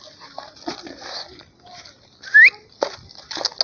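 A dog gives a single short, high yelp that rises in pitch, over faint rustling and clicks from movement through dry vegetation.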